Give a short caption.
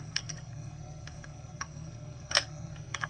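Glass apparatus clicking and clinking in light, sharp ticks as a bump trap and 250 ml round flask are turned by hand in a bench burner flame.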